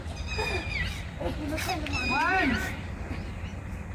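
Bird calls: a few short calls that rise and fall in pitch, the loudest about two and a half seconds in, over faint background voices.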